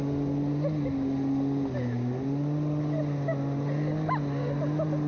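Jet ski engine running at a steady high throttle while towing a rider, with a brief dip in revs about two seconds in before it picks back up.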